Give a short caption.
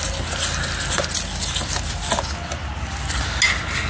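Phillips screwdriver backing a small screw out of a motorcycle turn-signal lens housing: faint, scattered clicks and scrapes of metal on metal over a low steady background.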